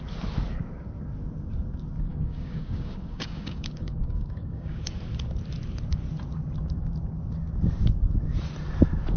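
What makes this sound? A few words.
wind noise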